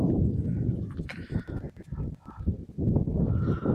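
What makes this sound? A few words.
wind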